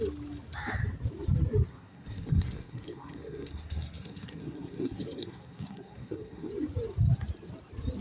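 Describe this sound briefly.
Grey francolins giving soft, low, coo-like calls in short repeated notes.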